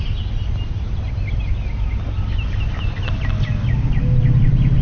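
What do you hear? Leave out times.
Songbirds chirping over a steady low hum.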